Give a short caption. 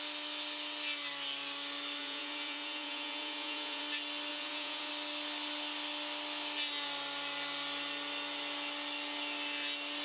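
Electric thickness planer running and planing wood: a steady motor whine over the rough rasp of the cutterhead on the boards, stepping in pitch a few times.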